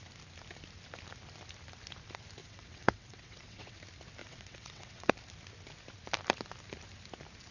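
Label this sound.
campfire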